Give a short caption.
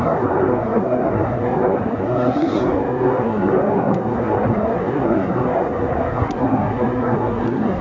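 Jet airliner engine noise, steady and loud, from a Boeing 737-800 passing overhead.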